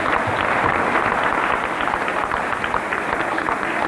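Audience applauding: many hands clapping, with separate claps standing out.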